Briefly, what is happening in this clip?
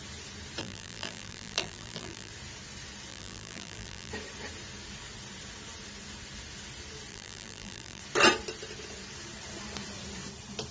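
Sliced onions deep-frying in hot oil in a kadhai, a steady sizzle, as they turn golden brown. A metal slotted spoon stirs them, knocking and scraping against the pan now and then.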